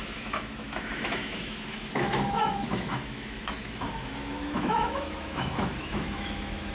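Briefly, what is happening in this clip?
Colour office photocopier making a copy. A few clicks and knocks come first.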